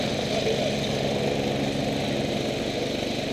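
Dirt bike engine idling steadily.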